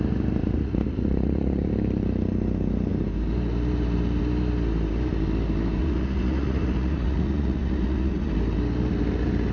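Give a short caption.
Honda CBR1000RR-R's inline-four engine running on the move, its pitch rising and falling with the throttle.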